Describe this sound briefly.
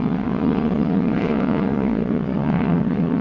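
McDonnell Douglas F-15C Eagle's twin turbofan engines at takeoff power as the jet rolls, lifts off and climbs steeply away.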